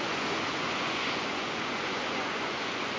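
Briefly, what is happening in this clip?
Ocean surf breaking along a rocky shore: a continuous rushing noise that swells and eases slightly.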